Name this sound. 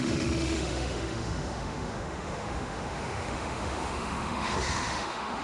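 bus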